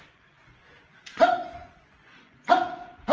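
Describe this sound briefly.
A dog barking in short, sharp barks.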